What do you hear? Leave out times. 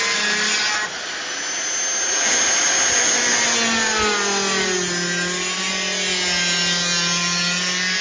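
Makita compact circular saw with a 1 mm abrasive cutting disc cutting through a van's sheet-steel roof panel.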